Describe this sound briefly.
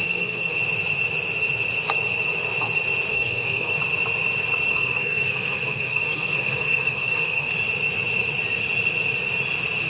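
Steady high-pitched insect chorus holding one unchanging pitch.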